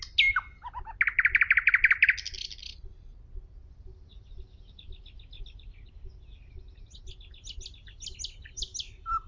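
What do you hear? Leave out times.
Nightingale singing.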